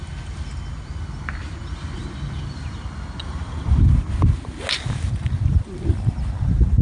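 A single sharp click about four and a half seconds in, a putter striking a golf ball on a short putt. Wind buffets the microphone in low gusts, with a loud thump near the end.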